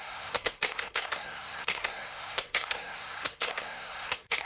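Camera shutter clicks in a rapid, uneven series, about two to three a second, with a pitched whine between the clicks that dips and rises.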